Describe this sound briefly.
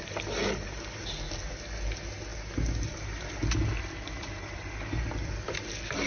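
Plastic spatula scooping and scraping soft cooked quinoa in an aluminium pot, with several short knocks of the spatula against the pot.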